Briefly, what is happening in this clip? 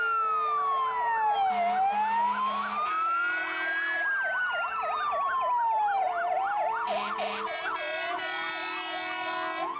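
Sirens of several fire engines sounding at once as a convoy approaches: overlapping fast yelps and slower wails.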